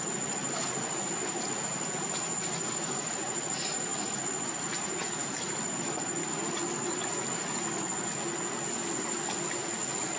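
Forest ambience: a steady hiss under a continuous high-pitched insect whine, with a few faint clicks.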